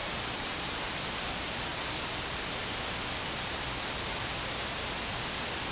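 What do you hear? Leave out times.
Steady, even static hiss with no change, loudest in the high treble, like a dead or noisy audio line.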